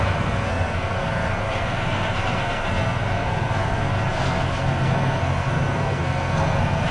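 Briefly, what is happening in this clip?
1990 Mitsubishi elevator car travelling upward, heard from inside the car: a steady low hum and rumble of the ride.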